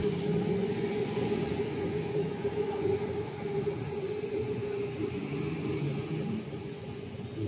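Pedestrian crossing signal sounding a steady mid-pitched tone, with road traffic running underneath it.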